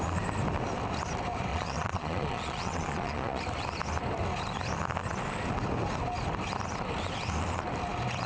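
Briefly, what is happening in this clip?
Onboard sound of a radio-controlled touring car racing on a carpet track.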